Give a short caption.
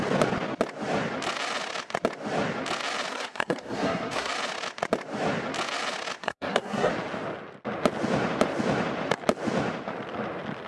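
The Absolute Fireworks TF0524 'Minion' aerial firework firing: a dense, continuous crackle broken by many sharp bangs as its shots burst overhead.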